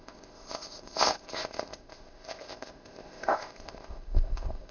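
Plastic trading-card pack wrapper being cut and torn open with a knife, crinkling and tearing in bursts about a second in and again near the end.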